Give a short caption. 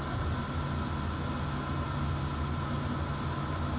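Steady cabin noise of a jet airliner taxiing on the ground: the engines running at idle with a constant whine over a low rumble.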